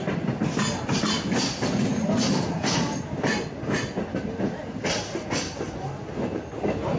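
Passenger railroad car rolling along the track, its wheels clacking over the rail joints, with irregular knocks and rattles from the car over a low rumble.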